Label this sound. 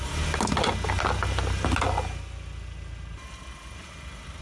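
plastic bowl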